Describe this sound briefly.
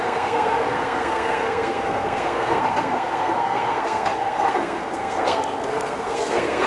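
Yamanote Line electric commuter train rolling into a station, the whine of its motors slowly falling in pitch as it brakes, over steady wheel-on-rail rumble.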